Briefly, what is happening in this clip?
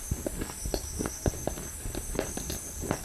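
A string of short, sharp clicks and taps at irregular intervals.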